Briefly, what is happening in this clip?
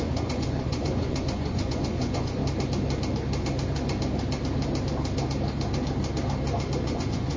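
Aquarium equipment running: a steady low hum under a rapid, even patter of ticks.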